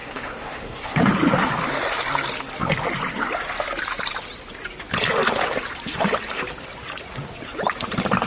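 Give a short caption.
River water splashing and sloshing in irregular strokes as a bamboo boat is paddled and poled along, with water trickling over the bamboo deck.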